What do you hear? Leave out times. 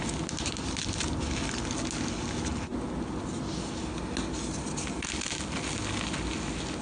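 Blocks of gym chalk (magnesium carbonate) coated in powdered charcoal being crushed and crumbled by hand: a dozen or so sharp cracks and crunches at irregular intervals as the blocks break apart.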